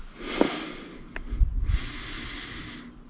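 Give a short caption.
A person breathing hard and rhythmically close to the microphone, a steady run of hissing breaths in and out.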